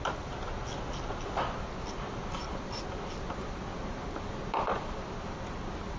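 Hand-tool clicks from a ratchet with an extension being worked on 10 mm bolts, a few scattered light clicks, then two sharp metal clicks close together just under five seconds in.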